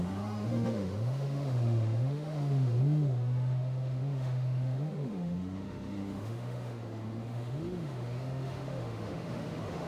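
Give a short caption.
Motorboat's outboard engine running hard through rough inlet waves, its pitch rising and falling again and again as the throttle and the boat's footing in the water change, over the rush and splash of breaking waves and wind.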